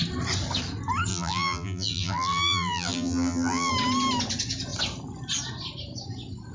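Young kittens mewing: a few short high mews, then two longer ones that rise and fall in pitch, with soft rustling and small clicks near the end.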